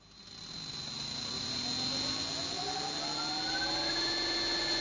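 Bridgeport milling machine motor switched on and running up to speed to drive the slotting head. A hum rises in pitch over the first few seconds and then holds steady, with a steady high-pitched whine over it.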